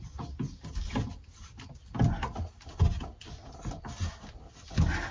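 Phillips screwdriver and screw clicking and scraping against the metal motor bracket of a 5th-wheel landing gear as a screw is worked in by hand, with three louder knocks about two, three and five seconds in.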